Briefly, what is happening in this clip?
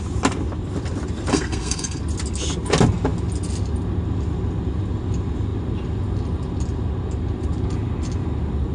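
Small metallic clicks and clinks of fishing tackle being handled while a rod is rigged. A handful of sharp ticks come scattered through.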